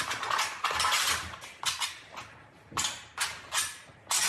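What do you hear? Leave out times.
Palette knife scraping and dabbing oil paint onto canvas in short, uneven strokes.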